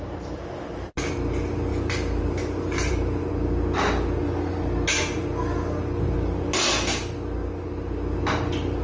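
Cutlery clinking and scraping on a plate while eating, with several short sharp clinks, the loudest around the middle, over a steady low hum. A brief dropout about half a second in.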